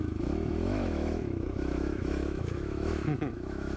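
Kawasaki KLX110L pit bike's small single-cylinder four-stroke engine running under way, its pitch rising and falling again and again as the throttle is opened and eased off, with a brief dip and a short clatter about three seconds in.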